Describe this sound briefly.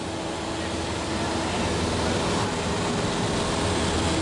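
Light aircraft's engine and propeller droning steadily, heard inside the cabin, with a steady hum of engine tones under rushing noise.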